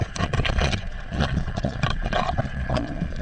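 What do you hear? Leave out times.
Underwater camera audio: a steady low rumble of water movement against the housing, with many scattered clicks and crackles.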